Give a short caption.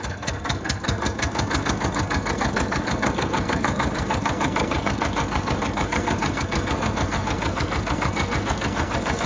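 Motor-driven cast-iron roller sugarcane crusher running with a fast, even pulse as sugarcane stalks are pressed through its rollers.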